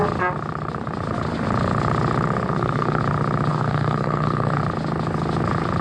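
Vehicle engines idling close by in stopped traffic: a steady drone with a rapid, even pulse and a higher steady hum over it. A brief chirp comes about half a second in.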